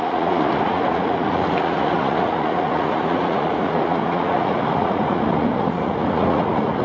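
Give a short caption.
Chicago 'L' rapid-transit trains running on the elevated steel track, a steady rumble of wheels on rails.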